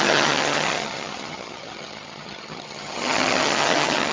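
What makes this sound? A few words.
wind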